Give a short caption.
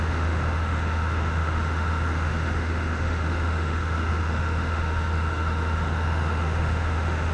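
Robin DR400 light aircraft's piston engine and propeller in cruise, heard inside the cabin.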